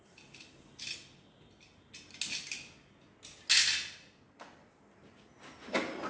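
A few short clatters and scrapes of hard objects being handled and set down, the loudest about three and a half seconds in.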